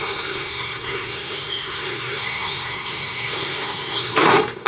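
Blade mSR X micro RC helicopter's electric motor and rotors whining steadily in flight, the pitch wavering a little. About four seconds in it lands hard in a cardboard box with a loud clatter, and the motor sound stops.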